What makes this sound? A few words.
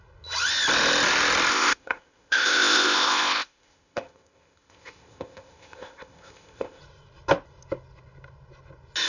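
power drill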